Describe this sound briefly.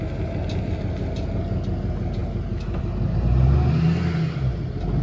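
Pickup truck engine running at low speed while it backs a loaded dump trailer into a driveway.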